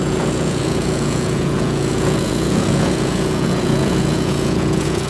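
Toro 621 QZR single-stage snow blower running steadily, its four-stroke engine holding an even pitch as it clears snow.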